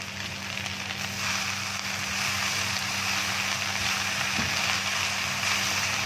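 Diced potatoes and onions sizzling in oil in a steel kadhai as fresh fenugreek leaves are stirred in. The sizzle grows louder a little over a second in, as the leaves are turned down into the hot pan, after a sharp click at the very start.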